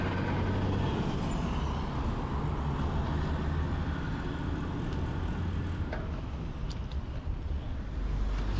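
Steady motorway traffic noise mixed with a heavy, uneven rumble of wind on the microphone.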